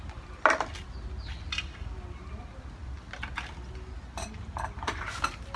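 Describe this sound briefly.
Light clicks and clatter of plastic and metal parts being handled and fitted together while assembling a chipper shredder's wheel axle bar and wheels.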